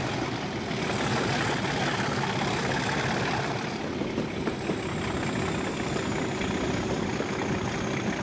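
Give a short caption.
Class 37 diesel locomotive's English Electric V12 engine working hard, with a high turbocharger whistle over the engine note.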